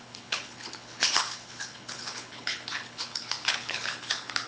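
Small paperboard cosmetics box being opened and the product pulled out: a run of irregular sharp clicks and crinkles from the packaging being handled.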